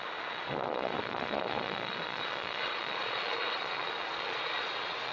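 Boeing 777-200LR on approach, its GE90 turbofan engines heard as a steady rushing with a high whine. About a second in, a louder rush of noise lasts for a second or so.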